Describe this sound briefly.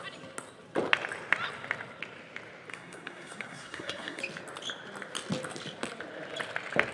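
Table tennis rallies: the plastic ball clicking sharply off rackets and the table in quick exchanges, several points in a row, with voices between the points.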